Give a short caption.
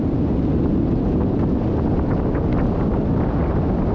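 Wind buffeting the microphone of a pole-held camera while skiing downhill.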